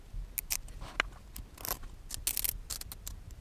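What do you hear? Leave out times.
Irregular light clicks and short scrapes of small parts being handled and fitted by hand while assembling a diode laser engraver kit's frame and cabling.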